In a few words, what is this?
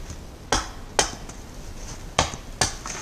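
axe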